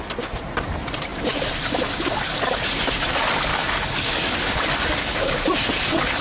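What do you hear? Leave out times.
Kitchen tap running into a colander of water in a stainless-steel sink while potatoes are scrubbed by hand.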